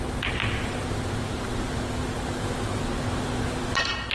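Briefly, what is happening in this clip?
Snooker balls clicking.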